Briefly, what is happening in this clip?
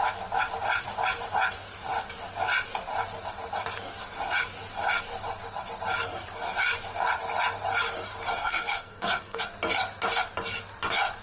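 Butter sizzling in a pan, with a steel spoon stirring it into a butter-and-flour roux for a white sauce.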